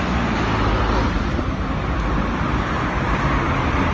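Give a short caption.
Kawasaki Zephyr 750's air-cooled inline-four idling steadily through a Moriwaki Monaka aftermarket exhaust. Passing traffic swells in and out a few times behind it.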